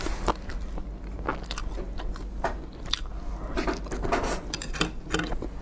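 Close-miked chewing of a soft steamed bun (baozi): wet mouth clicks and lip smacks, with another bite taken about three and a half seconds in.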